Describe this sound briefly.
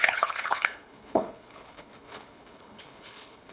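Bubbling gurgle of air blown through a drinking straw into a bowl of tempera paint mixed with soap solution, foaming it into a heap of bubbles.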